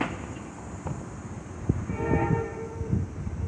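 Amtrak P42 diesel locomotive's horn sounding a chord blast about halfway through, over the rumble of the passing train, with a couple of sharp knocks near the start.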